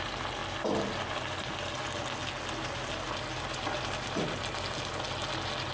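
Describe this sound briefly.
Saç kavurma (diced meat with peppers, tomato and onion) sizzling steadily in a shallow saç pan over a gas burner as it is reheated, with a few sharp pops or clicks now and then.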